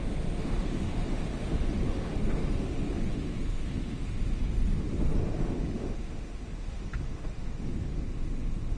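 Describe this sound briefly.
Wind buffeting the microphone of an action camera in flight under a paraglider.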